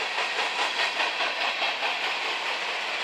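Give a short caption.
Freight cars rolling past on steel wheels, a steady rail noise with a rhythmic clickety-clack of wheels over the rail joints.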